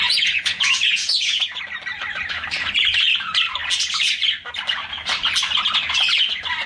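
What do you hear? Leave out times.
Pet budgerigars chirping, a dense, unbroken stream of short, quickly changing notes.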